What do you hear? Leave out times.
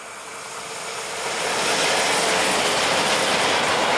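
Electric freight train hauled by a pair of red SBB locomotives approaching and passing.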